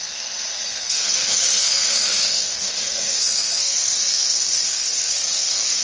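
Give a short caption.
Belt grinder running with a steady high whine, its abrasive belt hissing loudly each time the G10 knife scales are pressed against the contact wheel: four long grinding passes, with the bare belt running more quietly between them.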